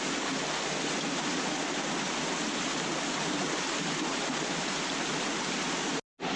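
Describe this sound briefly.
Shallow rocky stream running, a steady rush of water over stones.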